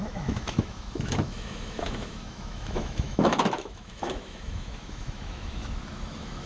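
Boots crunching and knocking over scattered burnt debris, boards and sheet metal, in irregular steps, the loudest crunch about three seconds in, over a steady low rumble.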